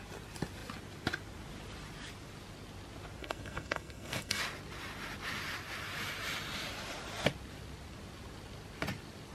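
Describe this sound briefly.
Hands handling printed cards and card-stock items in a cardboard box: scattered sharp clicks and taps of card against card and box.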